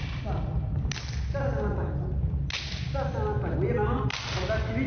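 Four sharp slaps of a hand striking a volleyball, each ringing briefly in the gym hall.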